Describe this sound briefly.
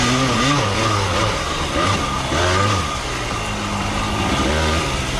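Two-stroke dirt bike engine revving up and down over and over as the throttle is opened and closed while riding.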